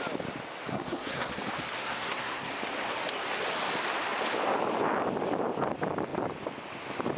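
Sea surf washing over and splashing around rocks at the shoreline, a steady rushing of water, with wind buffeting the microphone.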